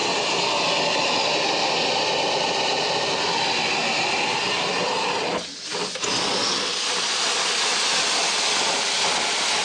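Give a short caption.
Carpet extraction wand of a truck-mounted steam-cleaning unit, with a loud, steady rush of suction as it pulls water and air out of the carpet. The sound dips and returns several times as the wand is stroked and lifted.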